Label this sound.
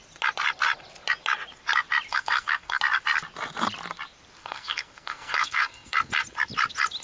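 duck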